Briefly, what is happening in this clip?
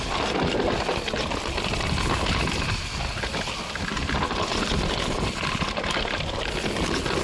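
Mountain bike descending a rough rocky trail at speed: steady wind buffeting on the camera's microphone, with tyres rumbling and crunching over loose stones and the bike rattling over rocks and roots.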